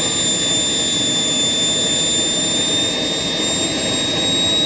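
King Tech K-80 micro turbojet engine running at speed: a loud, steady jet roar with a high turbine whine on top, the whine's pitch creeping slightly upward near the end.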